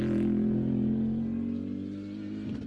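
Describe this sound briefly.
Bentley Continental GT3 race car's twin-turbo V8 at racing speed on track.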